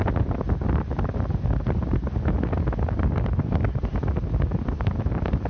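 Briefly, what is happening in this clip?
Steady wind buffeting the microphone aboard a motorboat underway, over the boat's engine and the rush of water past the hull.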